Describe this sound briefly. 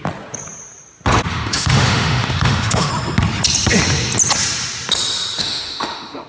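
A basketball being dribbled hard on a hardwood gym floor, in repeated quick bounces, with short high sneaker squeaks as the players cut and shuffle.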